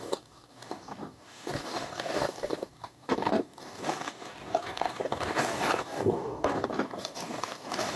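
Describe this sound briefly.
Plastic mailing bag crinkling and rustling in bursts as lure packages are pulled out and handled, with three sharp knocks spread through.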